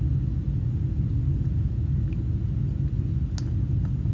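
Steady low rumble of room background noise, with two faint light clicks near the end.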